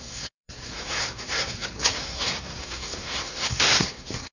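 Foam packing block rubbing, scraping and squeaking against the cardboard box as it is pulled out by hand: an irregular run of scratchy rustles, cut off for a moment twice.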